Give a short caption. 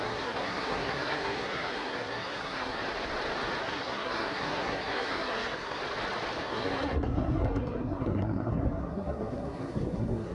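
Heavy rain falling steadily in a loud, even hiss.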